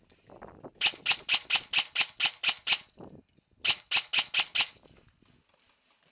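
Airsoft electric rifle (VFC HK416 AEG) firing: a quick string of about nine sharp shots at roughly four to five a second, a short pause, then about five more.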